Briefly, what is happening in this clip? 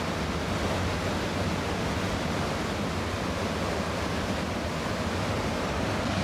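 River Orchy rapids and falls: a steady, dense rush of white water.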